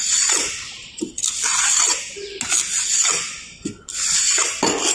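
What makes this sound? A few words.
trowel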